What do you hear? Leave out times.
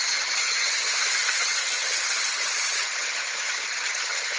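Small waterfall cascading over layered rock slabs: a steady, even rush of splashing water, hissy and high in pitch with little low rumble.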